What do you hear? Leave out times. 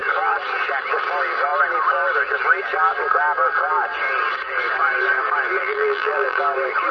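Distant stations' voices received on a Uniden Bearcat 980SSB CB radio tuned to channel 38 lower sideband (27.385 MHz), coming through its speaker thin and band-limited, with several voices overlapping over steady static.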